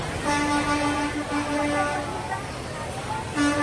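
Semi truck's horn blowing in several short blasts from about half a second in, then sounding again near the end, over the low rumble of its engine.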